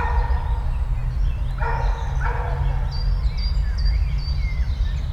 Park Górnik, Oświęcimska, Siemianowice Śląskie - church bells, park ambience
churchbells heard in Park Górnik, park ambience, distant rush hur traffic drone
(Sony PCM D50, DPA4060)